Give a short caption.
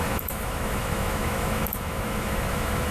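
A few short, sharp computer mouse clicks over a steady low hum of room and computer noise.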